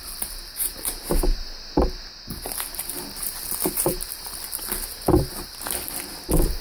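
Scissors snipping into a paper and plastic wrapper, then the wrapper crinkling and tearing as hands pull it open. Several dull knocks come at irregular moments, the strongest near the middle and near the end.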